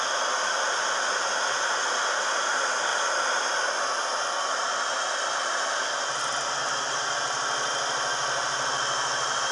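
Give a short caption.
Camping gas stove burner running with a loud, steady rushing hiss while it heats an alpha Stirling engine.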